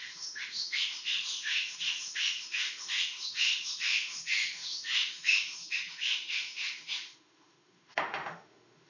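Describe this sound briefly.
A whiteboard being wiped clean with a cloth eraser.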